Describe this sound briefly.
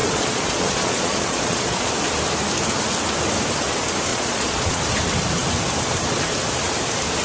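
Heavy rain pouring steadily.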